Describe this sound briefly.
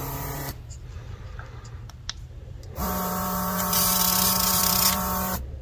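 Autolock cordless airbrush's built-in compressor running with a hiss of air and paint.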